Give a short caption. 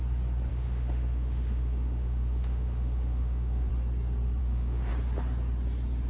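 Steady low hum with a few faint soft taps and rustles from bodies and gis shifting on a grappling mat.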